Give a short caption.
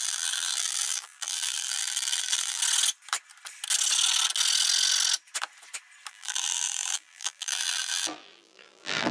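Round file rasping a burr off a pit-bike fork's slide bushing. Quick, evenly repeated strokes come first.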